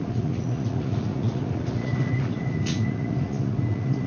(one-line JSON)
{"title": "Tram, Brussel, Belgium - Tram 51 between Parvis de Saint-Gilles and Porte de Flandre", "date": "2022-05-23 09:21:00", "description": "Underground until Lemonnier Station.\nTech Note : Olympus LS5 internal microphones.", "latitude": "50.84", "longitude": "4.34", "altitude": "23", "timezone": "Europe/Brussels"}